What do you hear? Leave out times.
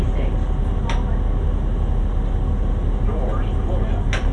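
Inside a moving city bus: the steady low rumble of the bus engine and road noise fill the cabin.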